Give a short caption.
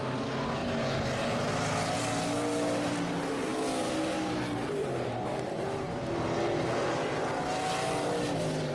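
Several IMCA Stock Car V8 engines racing at once. Their overlapping engine notes rise and fall as the cars accelerate and back off through the turns, with no break in the sound.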